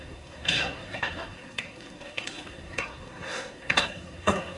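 Knife and fork clinking and scraping against ceramic plates while eating, a string of short sharp clinks about every half second to second, the loudest near the end.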